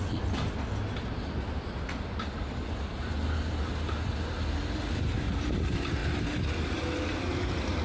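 Street traffic: a low steady rumble, with a faint engine hum of a passing vehicle rising in the second half, and a few light clicks early.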